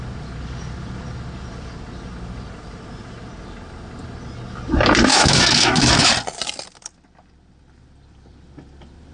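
A car engine idling with a steady low hum. About four and a half seconds in, a loud crunching and cracking lasts about two seconds as something is crushed under the car's wheel.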